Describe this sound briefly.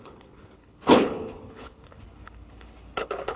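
Tools and parts being handled and put away during cleanup.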